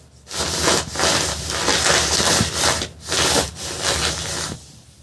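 Handling noise: rustling and rubbing in several bursts with short gaps, starting about half a second in, as small parts are moved about on the work surface.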